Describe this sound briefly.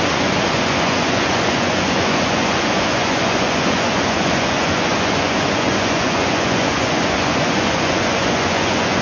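Steady, even rushing noise with no pauses, strokes or tones, like running water.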